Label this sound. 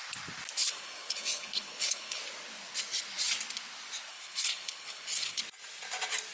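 pouring liquid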